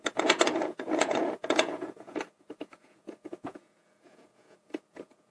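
Small metal lockpicks and tension tools clinking and rattling as they are handled: a dense clatter for about two and a half seconds, then scattered light clicks.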